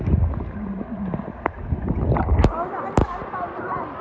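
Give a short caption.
Voices talking in the background, with several sharp knocks and clicks and a few low thumps scattered through.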